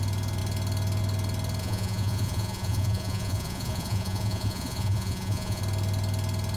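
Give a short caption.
Arçelik 8120 PMG front-loading washing machine running in its rinse cycle.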